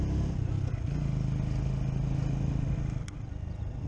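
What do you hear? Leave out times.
Keeway Superlight 125 motorcycle's small V-twin engine running under way, its pitch rising as it accelerates and dropping at each gear change.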